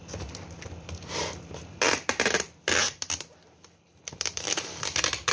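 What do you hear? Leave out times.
Clear packing tape and corrugated cardboard being handled: irregular bursts of scraping and tearing as tape is pulled and pressed onto the cardboard, over a steady low hum.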